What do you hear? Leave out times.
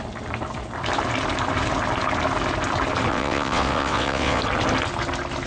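A pot of braised short ribs (galbi-jjim) bubbling and crackling as it simmers.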